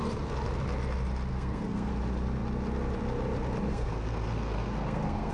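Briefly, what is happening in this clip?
Sodikart RT8 rental go-kart's four-stroke petrol engine, heard close up from a camera mounted on the kart, revving up and dropping back again and again as the kart laps the track.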